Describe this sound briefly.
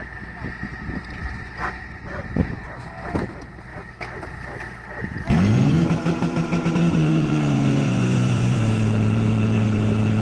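Portable fire pump engine running hard at high revs.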